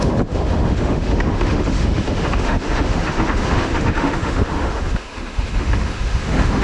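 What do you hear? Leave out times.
Wind buffeting a chest-mounted action-camera microphone during a fast mountain-bike descent on a Kona Process 153, with tyre roar on dirt and a steady clatter of chain and frame rattle over rough ground.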